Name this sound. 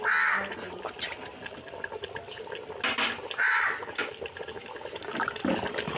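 crow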